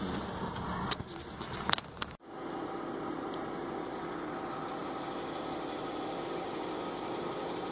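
Jeep Grand Cherokee rumbling over a rutted dirt road, heard from inside the cabin, with a few sharp knocks and rattles from the bumps. After an abrupt cut about two seconds in, a steady, even hum carries on.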